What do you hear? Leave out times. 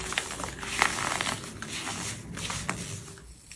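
Crisp, chalky powder blocks crushed and crumbled close to the microphone.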